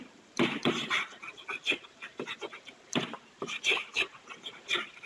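Chalk writing on a blackboard: a run of faint, sharp taps and short scratchy strokes as letters are written.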